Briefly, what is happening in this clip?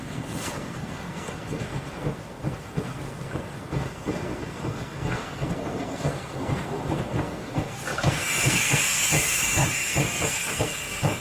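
Narrow-gauge steam tank engine (a 1927 Vulcan 0-4-0T) working with its cars.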